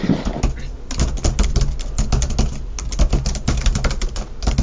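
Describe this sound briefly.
Fast typing on a computer keyboard: a rapid, uneven run of key clicks.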